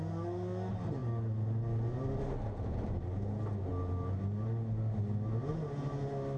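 Folkrace car's engine heard from inside its stripped-out cabin, racing hard. Its pitch climbs and falls back several times as the car accelerates and the gears change.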